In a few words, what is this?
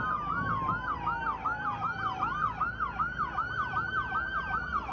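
siren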